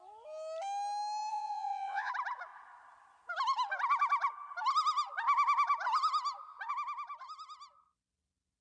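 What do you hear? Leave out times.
Common loon calls: two long wailing notes that rise and hold.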